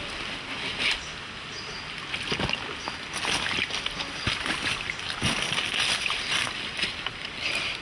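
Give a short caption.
Wet sloshing and squelching as a hand scoops blood out of the opened body cavity of a butchered wild boar, in irregular sharp splashes and clicks over a steady background hiss.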